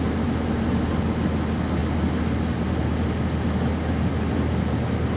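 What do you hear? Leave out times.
The Cummins ISC inline-six diesel of a 1999 NovaBus RTS transit bus, heard from on board while the bus is running in service.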